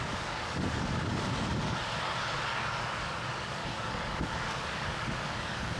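Combine harvester and a tractor pulling a grain cart running in a corn field, a steady machinery rumble and whir. Wind buffets the microphone, loudest about a second in, with a brief thump a little past the middle.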